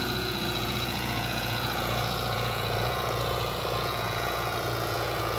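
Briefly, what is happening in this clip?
An engine running steadily at constant speed, loud and close to the microphone.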